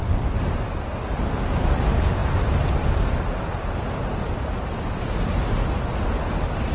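Wind buffeting the microphone: a steady, heavy rushing noise, deepest in the low end, that swells and eases over a few seconds.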